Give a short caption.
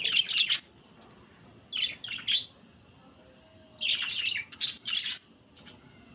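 A flock of budgerigars chirping and squawking, short sharp calls coming in irregular clusters.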